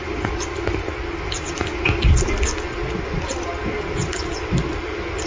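Quaker parrot eating banana: scattered small clicks of its beak biting into the fruit, with a dull knock about two seconds in, over a steady low hum.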